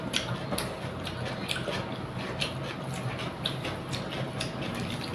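Fingers mixing rice with mustard hilsa curry on a plate: irregular small clicks and taps, several a second, over a steady background hiss.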